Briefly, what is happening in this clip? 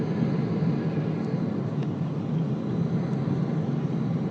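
Boeing 777 cabin noise on descent, heard beside the engine: a steady, dense rush of engine and airflow noise.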